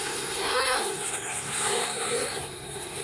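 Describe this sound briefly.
DJI Spark quadcopter drone's propellers buzzing as it flies low, the whine wavering up and down in pitch as it speeds up, slows and turns.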